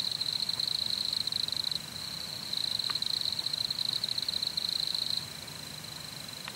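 Insects trilling: a high, steady, finely pulsing trill in two long, loud bouts, dropping to a fainter trill about five seconds in.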